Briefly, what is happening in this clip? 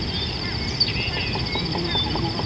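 Natural savanna riverside ambience: several birds calling and chattering repeatedly over a steady high-pitched insect drone.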